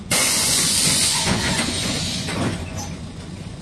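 Sudden loud hiss of compressed air vented from the MAZ-105 bus's pneumatic system, starting about a third of a second in and fading after nearly three seconds, over the steady low running of the bus.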